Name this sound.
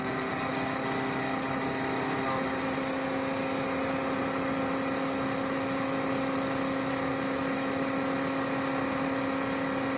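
mixer grinder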